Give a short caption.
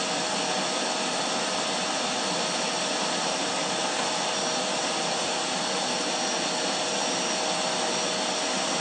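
Canister vacuum cleaner running steadily with a constant whine as its floor tool is pushed over a door mat.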